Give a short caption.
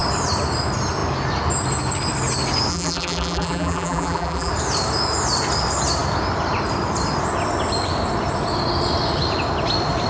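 Birdsong ambience.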